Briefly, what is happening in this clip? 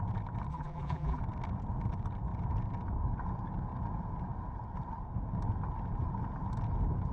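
Steady wind rumble on the microphone and tyre noise of a slow road ride along asphalt, with a constant mid-pitched hum and small ticks and rattles throughout.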